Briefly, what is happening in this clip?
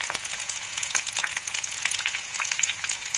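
Slit green chillies and garlic frying in hot sesame oil in a clay pot: a steady sizzle with scattered sharp pops as the chillies soften in the oil.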